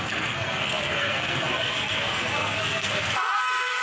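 Busy street noise: crowd chatter and traffic with a heavy low rumble. About three and a half seconds in it cuts off abruptly and a steady horn tone sounds.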